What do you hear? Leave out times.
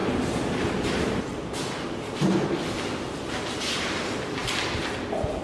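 Paper rustling and handling noise over steady room noise, with a few soft thuds.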